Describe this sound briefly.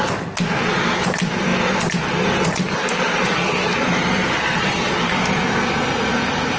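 High-pressure drain jetter running steadily while its hose works inside a blocked drain, with sharp knocks and clicks as the hose is pushed and pulled. The hose keeps catching where the drain pipe has shifted, a sign of a displaced drain that needs repair.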